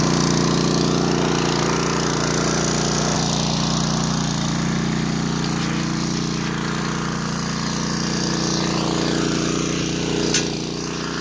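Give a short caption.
Small gasoline engine of a Harbor Freight water pump running steadily at a constant speed.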